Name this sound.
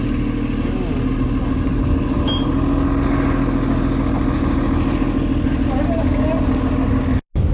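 bus engine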